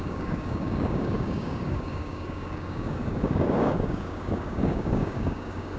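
BMW R1200GS Adventure's boxer-twin engine running steadily as the motorcycle rides along a dirt road, with wind noise on the helmet microphone.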